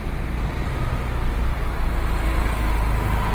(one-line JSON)
{"title": "Minsheng W. Rd.Zhongshan Dist. - Walking along the MRT route", "date": "2014-01-20 16:50:00", "description": "Walking along the MRT route, Walking in the streets, Traffic Sound, Motorcycle sound, Binaural recordings, Zoom H4n+ Soundman OKM II", "latitude": "25.06", "longitude": "121.52", "timezone": "Asia/Taipei"}